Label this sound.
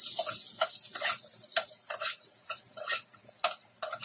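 frying pan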